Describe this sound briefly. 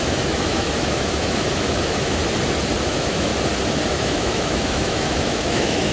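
Small waterfall cascading over rocks into a pool, a steady rush of water.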